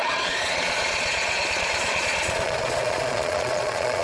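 Cummins Onan RV generator's petrol engine cranking on its starter with the start switch held, turning over loudly and steadily without settling into a clean run. It is a generator that will not start, and it doesn't sound good.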